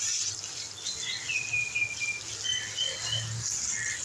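Butter faintly sizzling and bubbling in a frying pan as it is stirred and cooked down into desi ghee, with a few faint high chirps in the background.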